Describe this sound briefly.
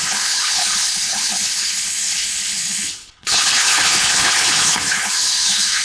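CNC plasma cutting torch hissing as it cuts sheet metal, in a series of short cuts.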